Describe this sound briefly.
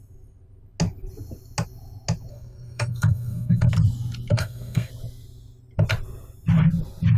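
Computer keyboard and mouse in use: irregular sharp key and button clicks in short clusters.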